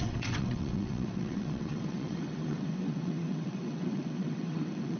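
Steady low drone of a spray booth's extraction fan. Two brief airbrush hisses in the first half second.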